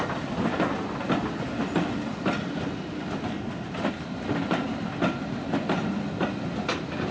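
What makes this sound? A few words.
steam train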